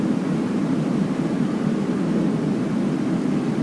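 Steady low background noise, a constant hum-like hiss of the recording's room tone, unchanging throughout with no distinct events.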